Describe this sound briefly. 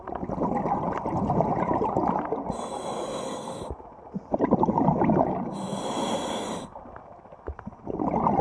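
Scuba diver breathing through a regulator underwater: a short hiss on each inhalation.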